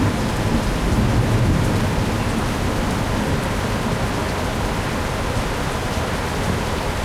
rain thunder rumbling
rain, rumbling, thunder